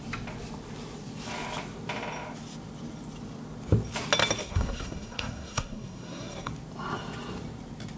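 Light handling of a drinking glass on a desk and a plastic pen-type pH meter, with a short cluster of sharp clicks and taps about four seconds in as the meter's tip knocks against the glass and goes into the water.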